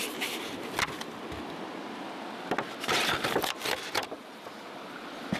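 Handling sounds as a wooden fire log is moved and set up: a sharp knock about a second in, then a quick run of clicks and rustling about three to four seconds in, and a last faint knock near the end.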